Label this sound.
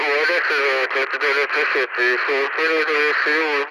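voice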